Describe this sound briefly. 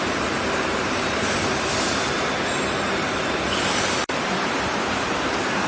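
Steady noise of factory machinery.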